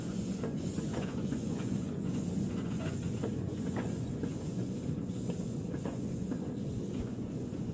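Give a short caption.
Miniature steam locomotive pulling away with its cylinder drain cocks open: a loud, steady hiss of escaping steam, cut by regular exhaust beats.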